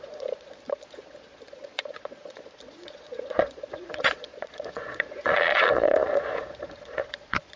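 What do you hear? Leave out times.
Muffled underwater sound picked up through an action camera's waterproof housing: scattered sharp clicks and crackles over a faint steady hum.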